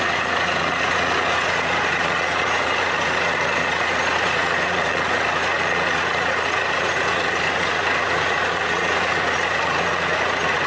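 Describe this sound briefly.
Truck-mounted borewell drilling rig running steadily while drilling, its engine and drilling machinery droning without a break as muddy water and cuttings spray up out of the hole.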